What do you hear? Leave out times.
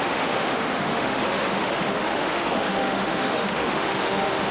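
Rough inlet water and breaking waves rushing steadily, with wind buffeting the microphone and the low, steady drone of a passing boat's outboard engine underneath.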